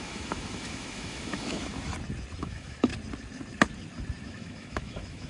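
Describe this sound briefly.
Blackberry mixture boiling in a large pan.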